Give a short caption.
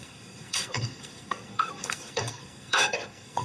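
Kitchen utensils knocking and scraping in a nonstick wok: ingredients tipped in from a food-processor jug and stirred with a plastic spatula, in a string of sharp, irregular clacks.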